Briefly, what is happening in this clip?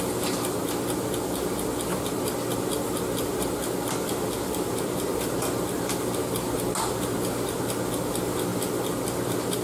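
Bacon frying gently in a saucepan, giving light, steady ticking pops over a low hum.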